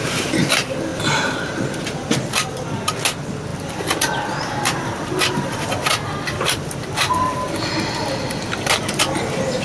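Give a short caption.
Sharp irregular clicks and scrapes of a large kitchen knife blade working over a fire-singed chicken head, scraping off the charred skin and beak.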